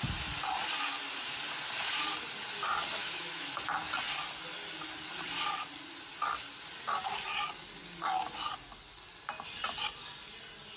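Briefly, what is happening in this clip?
Steel spoon stirring and scraping grated coconut and greens around a metal kadai.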